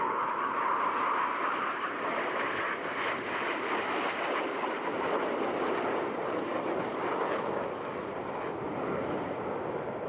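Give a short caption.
Twin-turbojet Northrop F-5E Tiger II jets flying a formation display, a loud, steady jet roar with a hiss whose pitch slowly shifts as the formation moves.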